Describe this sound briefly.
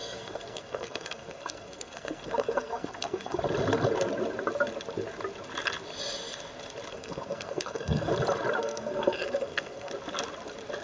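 Scuba diver breathing through a regulator underwater.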